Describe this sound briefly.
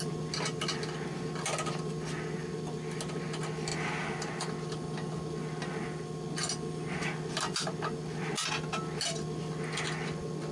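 Irregular light metallic clicks and clinks as a steel switch plate and its fittings are handled and fitted onto a cast-iron drill press head, over a faint steady hum.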